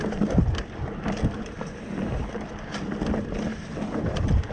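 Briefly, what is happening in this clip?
Mountain bike rolling over a rough dirt trail: tyres on dirt, with frequent knocks and rattles as the bike hits roots and bumps, and wind buffeting the microphone.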